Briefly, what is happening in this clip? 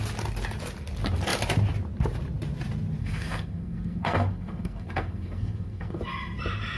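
Clear plastic packaging crinkling and stiff vinyl decal sheets rustling as they are handled, with a few sharp taps and clicks.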